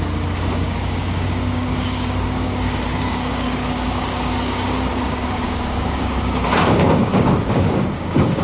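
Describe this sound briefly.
The Komatsu PC450LC excavator's diesel engine runs steadily under hydraulic load, its pitch shifting a little as the machine swings.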